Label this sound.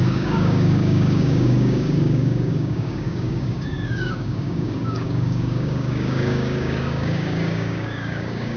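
vehicle engine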